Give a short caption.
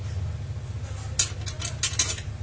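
Metal hand tools clinking and clicking.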